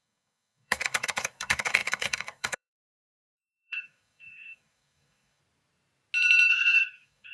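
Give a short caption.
iPhone alarm tone ringing. It starts faintly.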